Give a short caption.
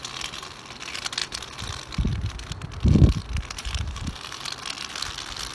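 Steady hiss of rain on a wet street.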